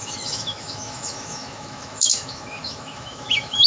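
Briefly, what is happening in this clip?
Tledekan gunung, a blue flycatcher, singing.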